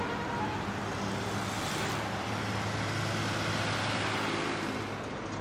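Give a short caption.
Several diesel tractor engines running at idle in a line, a steady low drone.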